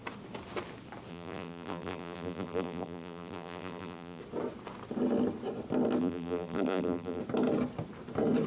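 Samoyed puppy mouthing a hollow plastic toy slide, with light clicks and scrapes of teeth and paws on the plastic. In the second half comes a run of short growly grunts from the playing puppies.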